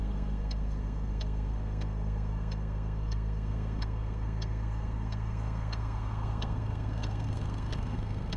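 Heavy truck's diesel engine running steadily as the truck drives along, a deep, even drone. A light ticking repeats about one and a half times a second over it.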